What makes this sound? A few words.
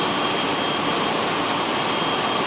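paint booth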